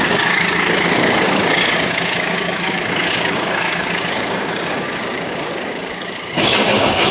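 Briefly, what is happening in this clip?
Toy trains running on plastic track: a steady small-motor whir with a low hum that slowly fades as one train moves off.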